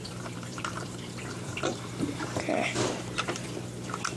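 Small plastic clicks and taps of Lego pieces being handled and fitted together: a handful of scattered clicks, the sharpest a little under two seconds in.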